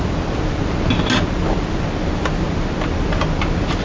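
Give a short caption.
Scattered, irregular sharp clicks and light taps of small metal and plastic parts being handled while a 2012 Mac Mini is disassembled: its perforated metal vent grille and a plastic internal cover.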